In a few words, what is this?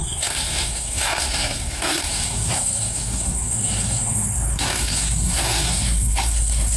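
insects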